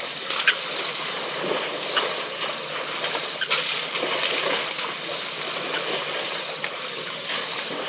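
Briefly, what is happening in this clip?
Outdoor waterhole ambience: a steady rushing hiss of wind and water noise, with scattered short clicks and ticks.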